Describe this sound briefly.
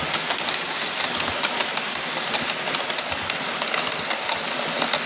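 Wheels of an HO scale model freight train's tank and container wagons rolling past on sectional track.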